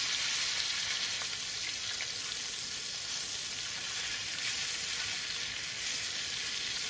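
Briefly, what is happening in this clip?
Rib eye steak sizzling in hot butter in a cast-iron skillet, a steady frying hiss that swells a few times as the butter is spooned over it.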